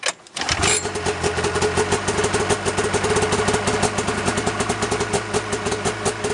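Arctic Cat F7 700cc two-stroke twin snowmobile engine starting: a couple of short knocks, then it catches about half a second in and runs at a steady, fast-pulsing idle.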